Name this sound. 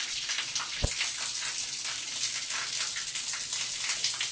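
water spray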